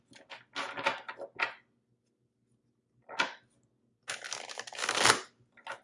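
A deck of tarot cards being shuffled by hand: bursts of papery flicking and rustling as the cards slide through each other, stopping briefly in the middle, then a longer, louder run of shuffling near the end.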